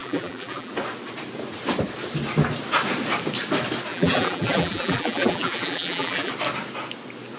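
Golden retriever puppy panting and scuffling about on the bed covers, with a busy stretch of rustles and soft knocks in the middle.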